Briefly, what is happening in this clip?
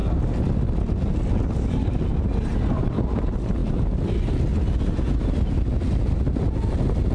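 Steady rush of wind over the microphone of a camera mounted on a track bike at racing speed, mixed with the low rumble of tyres rolling on the wooden velodrome boards.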